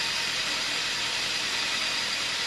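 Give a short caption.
Band sawmill running steadily, its blade sawing through a large log with an even, unbroken machine noise.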